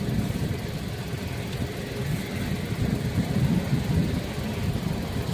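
Low, steady rumble of a vehicle's engine idling.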